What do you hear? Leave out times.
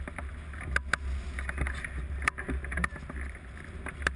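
Airflow buffeting the microphone of a camera mounted on a hang glider in flight: a steady low rumble with frequent irregular crackles and clicks.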